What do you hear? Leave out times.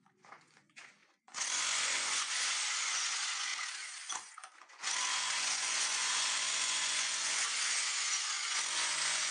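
Handheld electric power tool working into the concrete footing of a cast-iron hand pump to break it loose.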